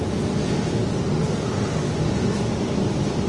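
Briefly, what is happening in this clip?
Steady low background hum and hiss with no distinct events, like room ventilation noise.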